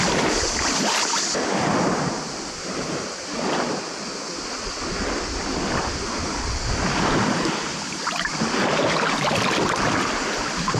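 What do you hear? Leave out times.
Small waves lapping and sloshing right at the camera in shallow sea water at a pebble shore, in irregular swells, with wind on the microphone.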